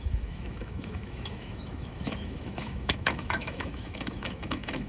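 Rubber band being stretched and snapped onto a water balloon tightly bound with other bands: a scatter of light snaps and taps, sparse at first and more frequent from about two seconds in.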